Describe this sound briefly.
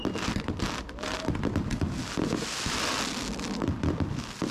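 Fireworks going off in quick succession.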